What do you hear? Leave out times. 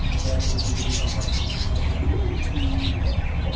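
Budgerigars chirping and chattering in short, repeated bursts of high notes, over a steady low rumble.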